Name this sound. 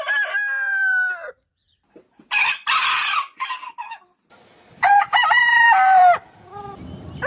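rooster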